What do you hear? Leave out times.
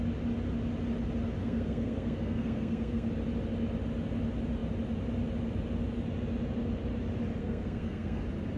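Boat engine running with a steady drone.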